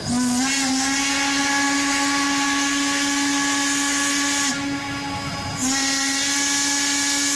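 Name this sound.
steam whistle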